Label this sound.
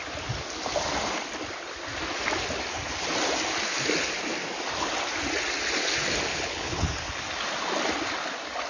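sea waves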